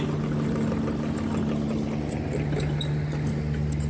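Kubota mini excavator's diesel engine running steadily at close range, a low even hum; a higher steady tone above it drops out about halfway through.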